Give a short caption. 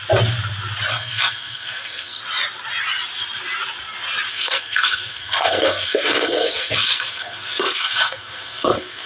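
Spiced water boiling in a frying pan, with a spatula stirring and scattered sharp clicks and knocks against the pan.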